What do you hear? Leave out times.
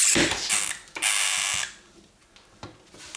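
Scrabbling and scraping in a smooth plastic tub, in several noisy bursts with quiet gaps between, as an Argus monitor lizard grabs a hamster and struggles with it in its jaws.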